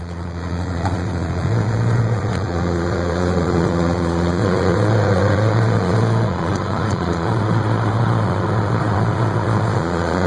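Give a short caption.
1967 Buick 340 V8 engine and its transmission pulling the car along the road, heard from inside the cabin.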